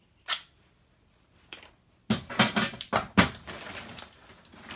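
Woven polyethylene tarp being picked up and handled, crackling and rustling in a quick run of loud crinkles a little over two seconds in, then rustling more softly. Two brief sharp clicks come before it.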